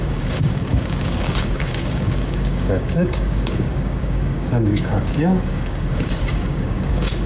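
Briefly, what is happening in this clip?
Plastic stretch film being pulled off its roll and wound round an inflatable pipe packer.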